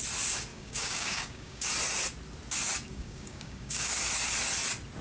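Spray bottle of IGK Good Behavior Spirulina Protein Smoothing Spray misting onto hair in five separate hissing sprays, the last the longest, about a second.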